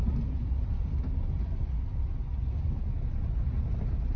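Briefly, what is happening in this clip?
Inside a car's cabin while driving over a rough gravel track: a steady low rumble of engine and tyres on loose stones, with scattered small clicks and rattles.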